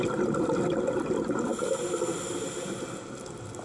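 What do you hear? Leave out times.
A scuba diver breathing through a regulator, picked up underwater.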